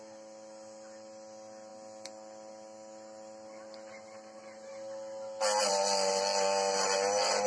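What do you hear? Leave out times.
Small DC motor spinning a cutting blade, with a steady pitched whine throughout.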